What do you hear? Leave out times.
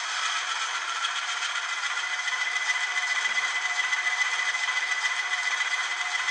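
ESU LokSound 5 Micro sound decoder playing its ALCO 6-539T diesel sound through an 8x12 mm sugar cube speaker in an N scale Atlas RS-1, thin with no bass. The prime mover sound comes on suddenly.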